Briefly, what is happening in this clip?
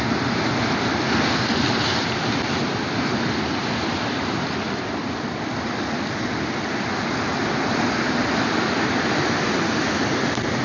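Sea surf breaking and washing over a rocky shore, a continuous rushing that swells and eases as each wave comes in, with wind buffeting the microphone.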